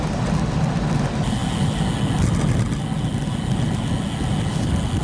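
Wind rushing over the microphone of a camera riding along on a bicycle: a steady, loud low rumble. A thin high whine comes in about one and a half seconds in and holds.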